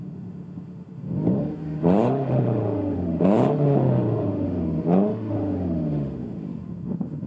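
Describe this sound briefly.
Scion tC's four-cylinder engine running through a newly fitted aftermarket Raceland exhaust.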